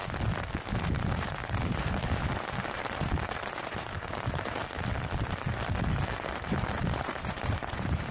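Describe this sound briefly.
Steady rain falling, an even hiss throughout.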